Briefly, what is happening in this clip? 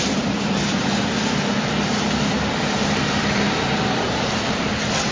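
A motor vehicle's engine running, a steady hum under a rushing noise.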